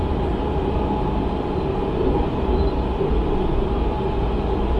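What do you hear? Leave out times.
Inside a CSR Zhuzhou "AMY" light rail car running on its track.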